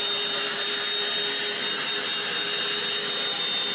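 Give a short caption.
DustBuster handheld vacuum running steadily, a high motor whine over a rush of air, its nozzle drawn over a cat's fur.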